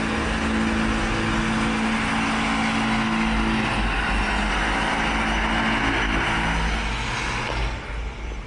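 A motor vehicle driving past close by, with an engine hum under the noise of its passing; it swells up, is loudest in the middle and fades away about a second before the end.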